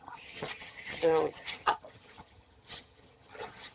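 Rustling of a nonwoven agrofibre (spunbond) row cover as it is handled, spread and straightened over a garden bed, with a few soft clicks.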